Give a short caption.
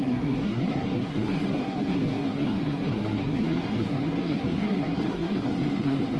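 Steady cabin noise inside a Boeing 737-800 on approach: the rush of air along the fuselage and the drone of its CFM56 turbofan engines, an even low rumble that does not change.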